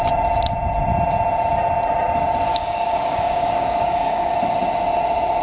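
Station platform train-passing warning bell ringing continuously in a steady two-pitched ring, warning that a non-stopping train is about to pass through.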